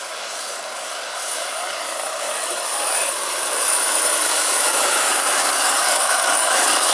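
A 1/6-scale K-Max model helicopter with twin rotors, powered by a Phal Power GP70 turbine, flies toward the listener. The turbine's high steady whine sits over a broad rushing noise, and both grow steadily louder as it nears.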